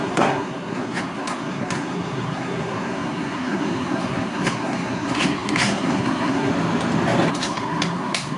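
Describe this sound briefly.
Tap water running steadily into a stainless steel sink while a clam knife pries open red clams. Scattered sharp clicks and scrapes of the blade and shells knock against shell and steel.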